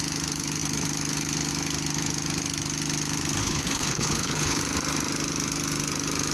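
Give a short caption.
Diesel engine of a mobile crane running steadily at one speed with a constant hum while it holds a suspended concrete chamber ring.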